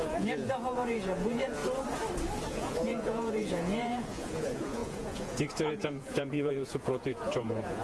bratislava, market at zilinska street
vendors telling some history about bratislavas biggest marketplaces